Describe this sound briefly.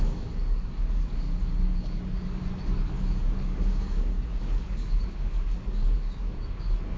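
Nissan Patrol pickup's diesel engine running steadily under load as the truck climbs a steep hill, heard from inside the cab.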